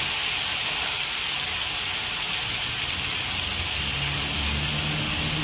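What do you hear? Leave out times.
Chicken fillets sizzling steadily as they sear in a hot cast-iron skillet, skin side crusting.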